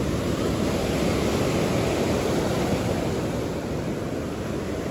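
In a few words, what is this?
ocean surf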